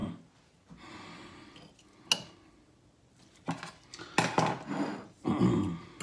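Kitchen handling noises: a sudden knock near the start, soft rustling, one sharp click, then a run of clinks and knocks of dishes or utensils being moved about.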